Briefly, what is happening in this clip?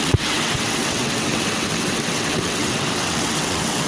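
Shallow stream rushing over rocks, a steady, even wash of water noise.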